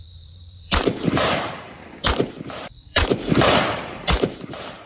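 16-inch AR-15 rifle firing five shots about a second apart at an armor plate, each crack followed by an echo that fades off. The first comes about a second in and the last right at the end.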